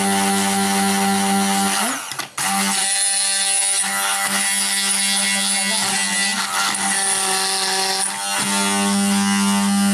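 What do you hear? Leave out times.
Silvercrest hand blender's motor running at speed 2, its blade blending ice cubes with milk and fruit in a plastic beaker.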